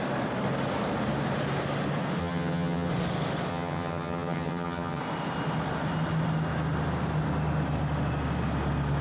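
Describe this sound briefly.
Heavy diesel trucks passing on a winding highway.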